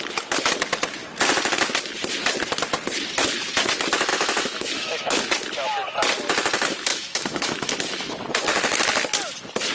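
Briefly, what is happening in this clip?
Small-arms fire from a squad of soldiers: rifles firing many rapid, overlapping shots, sustained throughout with a few brief lulls.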